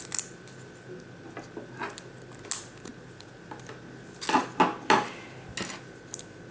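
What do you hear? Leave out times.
Loose plastic Lego pieces clattering and rattling on a table as hands rummage through them.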